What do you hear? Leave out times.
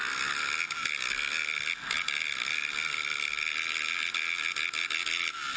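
Racing quad engines at a motocross start.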